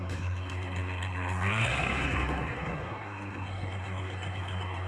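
A heavy engine hums steadily through a demolition, and about two seconds in a sudden loud crash of falling debris rises and fades away over a second or so.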